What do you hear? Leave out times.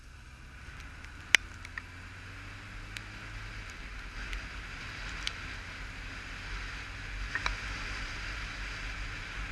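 Honda motorcycle engine running on the move.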